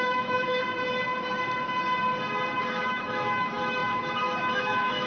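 A steady, unbroken horn-like tone holding one pitch, rich in overtones.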